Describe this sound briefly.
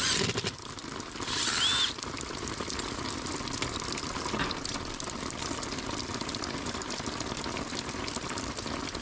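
Steady rain hissing and pattering on and around an outdoor AC condensing unit.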